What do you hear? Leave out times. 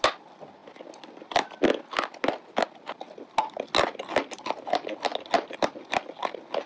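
Close-up crunching and crackling of chalk being bitten and chewed in the mouth, with many sharp, irregular crackles throughout.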